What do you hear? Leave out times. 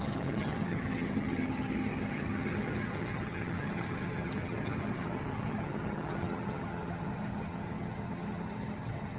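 New Holland TC5070 combine harvester running as it harvests maize with its corn header, a steady low engine and machinery drone.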